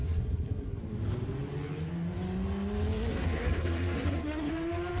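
Vehicle engine accelerating hard, its pitch climbing steadily for about five seconds over a deep rumble, then breaking off near the end.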